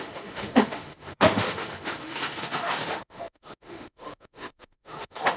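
Rustling and scraping from household items being handled for about three seconds, broken by a brief pause, then a few scattered light clicks and knocks.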